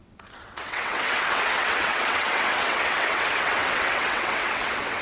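Audience applause: a few claps about half a second in, then the whole crowd joins within a second and claps steadily.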